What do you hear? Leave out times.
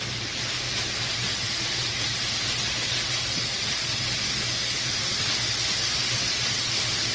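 Whiting fillets deep-frying in a pot of hot oil: a steady sizzle and bubbling that grows gradually louder as it goes on.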